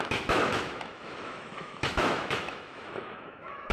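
Aerial fireworks bursting overhead: about half a dozen sharp bangs, some in quick pairs, with crackling between them.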